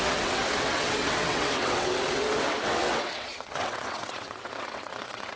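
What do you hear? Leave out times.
Supercharged nitromethane V8 engines of Top Fuel drag cars running loud, in several segments that change abruptly.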